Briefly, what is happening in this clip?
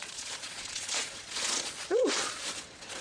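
Gift wrapping crinkling and tearing as it is pulled off by hand.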